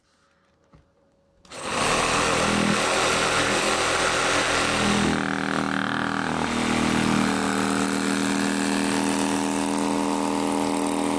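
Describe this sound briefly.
Cordless Bosch jigsaw with a T313AW knife blade cutting through 2-inch green foam board insulation.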